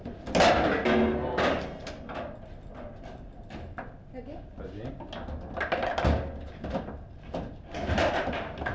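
Table football in play: a run of sharp clacks and knocks as the ball is struck by the rod men and hits the table walls, the loudest a hard knock about half a second in. People's voices come in between.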